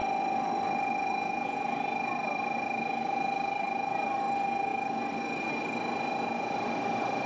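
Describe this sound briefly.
N700-series Shinkansen train running in along the platform and slowing, a continuous rush of wheel and air noise.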